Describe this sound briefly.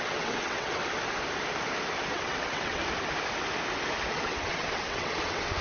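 Small waterfall cascading down mossy rock slabs: a steady rush of running water.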